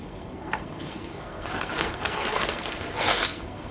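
Rustling and scraping of food packaging being handled, including a foam takeout container, with the loudest rustle about three seconds in.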